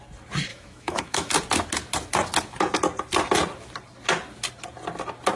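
A white-bellied caique's feet and beak tapping on hard plastic as it hops about on a game box and console: a fast, irregular clatter of sharp clicks, several a second for a few seconds, then a few scattered taps.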